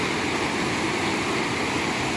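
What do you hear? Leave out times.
Water pouring over a low dam spillway and churning through whitewater below.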